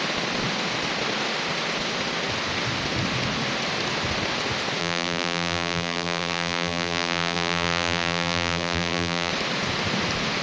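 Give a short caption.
Steady rain falling on trees and wet pavement: an even, unbroken hiss.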